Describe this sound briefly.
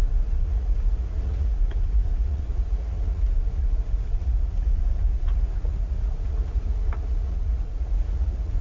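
Steady low rumble of a car on the move: road and engine noise from the car the video is filmed in.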